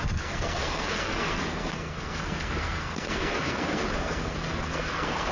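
Wind buffeting the microphone, with small waves washing at the shoreline, and a single sharp click about two and a half seconds in.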